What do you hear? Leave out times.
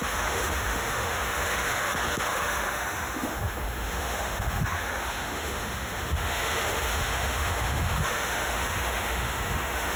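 Small waves lapping and washing onto a shallow sandy shore, a steady wash of water that swells a couple of times.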